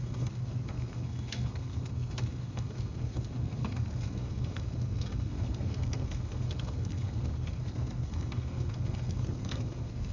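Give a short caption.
Steady ambient background track for sleep: a continuous low rumble under an even hiss, with scattered irregular crackles and ticks throughout.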